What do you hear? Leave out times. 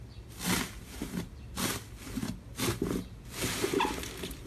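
Slime being squeezed and pressed by hand: rapid wet crackling, popping and squelching as air pockets burst.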